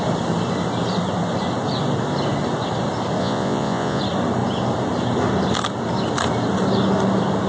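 Steady outdoor background with a low hum and faint, scattered bird chirps, broken by two sharp clicks a little past the middle, from the plastic Rubik's Cube being twisted.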